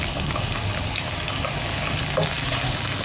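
Freshly added sliced onions sizzling steadily in hot ghee in a nonstick pan, stirred with a silicone spatula that gives a few faint scraping clicks.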